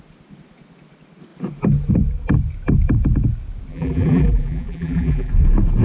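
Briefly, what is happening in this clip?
Kayak paddle strokes in calm water: irregular splashes and drips from the paddle blades.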